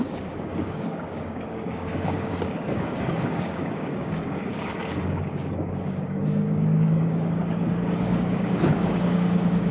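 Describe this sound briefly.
2023 Toyota Sequoia TRD Pro's twin-turbo V6 hybrid engine pulling under throttle on an off-road trail. Its drone swells in two long spells over a steady high hum.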